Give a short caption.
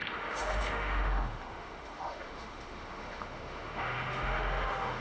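Road and wind noise from the moving Ford Raptor pickup, picked up by a camera outside the truck.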